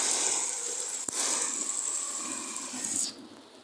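Hail coming down hard, a dense steady hiss of hailstones striking the street and cars, that cuts off suddenly about three seconds in and leaves a much quieter background.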